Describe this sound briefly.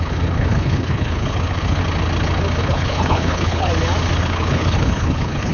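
Tractor engine idling steadily with a low hum behind a hitched seed drill.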